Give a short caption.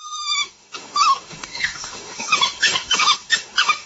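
A pack of African wild dogs twittering and squeaking, many high-pitched chirping calls overlapping while they feed on a carcass.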